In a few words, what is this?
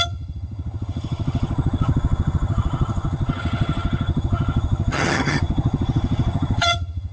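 air horn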